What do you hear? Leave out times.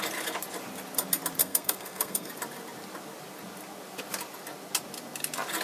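Metal nuts spun by hand along threaded rods, giving a few short runs of quick, light clicking.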